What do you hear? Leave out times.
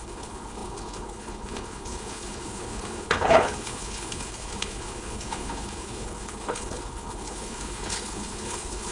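Grated coconut sizzling gently in hot coconut oil in a pan, stirred and spread with a wooden spatula.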